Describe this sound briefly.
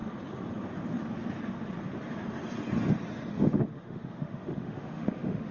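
Freight train tank cars rolling past at close range: a steady rumble and rush of wheels on rail.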